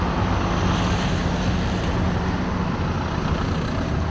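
Steady low engine hum of a traditional sailing ship motoring with its sails furled, over outdoor wind noise. The hum weakens about three seconds in.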